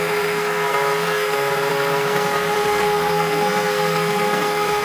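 Router spindle of a homemade plywood CNC router milling aluminium sheet: a steady, high spindle whine over the hiss of the cutter in the metal, with a faint lower tone sliding up and down underneath as the cut moves.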